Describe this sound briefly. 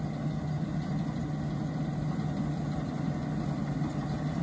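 Engine of a tracked rice combine harvester running steadily at constant speed while it cuts and threshes, a continuous drone that grows louder as the machine comes closer.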